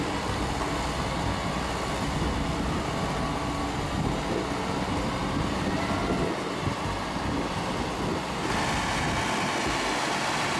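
Motor vehicle engine running, with steady rumble and noise as the truck is towed out of the mud; the sound changes abruptly about eight seconds in.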